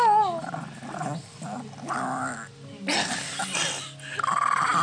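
Small dog growling steadily in a low rumble, with a wavering, rising-and-falling note right at the start.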